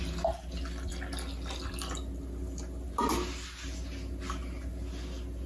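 Liquid poured from a plastic cup into the crater of a dough volcano, a faint trickling and dripping. Two short sounds break in, about half a second in and again halfway through, the second the louder.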